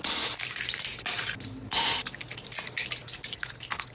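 Raw eggs being cracked one after another against a stainless steel mixing bowl and emptied into it: an uneven run of many short, sharp cracks and taps.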